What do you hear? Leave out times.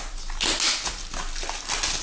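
A cardboard trading-card box being opened and its foil-wrapped packs pulled out and stacked: tearing cardboard, crinkling pack wrappers and sharp clicks as packs are set down.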